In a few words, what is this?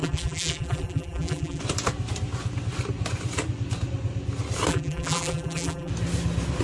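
cardboard box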